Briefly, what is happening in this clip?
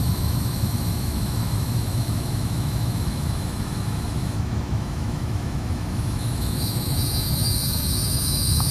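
Chorus of cicadas calling from the trees: a steady high-pitched droning buzz.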